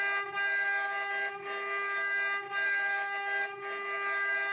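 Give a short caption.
Multi-spindle CNC wood router running, its spindles giving a steady high whine while the bits cut a groove in a wooden board.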